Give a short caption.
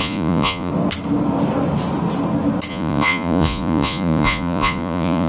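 Hand hammer forging a red-hot bar of car-spring steel on an anvil.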